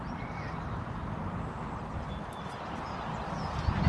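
Steady low rumble of wind on the microphone, with a few faint bird chirps near the start and again near the end.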